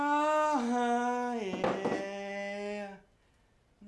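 A long, wordless vocal howl, held on steady notes that step down in pitch several times before breaking off. A sharp knock comes about one and a half seconds in, and a second, quieter howl starts near the end.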